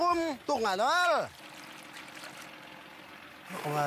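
A man's raised voice calling out with swooping pitch for about a second and a half, then a quieter stretch of faint steady background before speech returns near the end.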